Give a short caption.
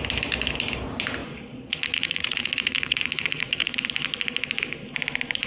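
Fast, continuous typing on a Wobkey Crush 80 mechanical keyboard, a dense run of quick keystroke clacks.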